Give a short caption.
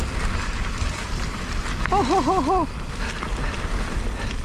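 Wind rushing over the action camera's microphone and the low rumble of a mountain bike rolling down a dirt singletrack.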